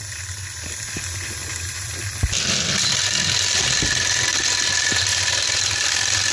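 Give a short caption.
Plastic toy trains and track pieces being handled: scattered clicks, knocks and clatter.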